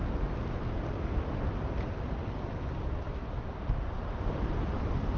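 Wind buffeting the microphone: a steady, uneven low rumble with a hiss above it and no clear tone.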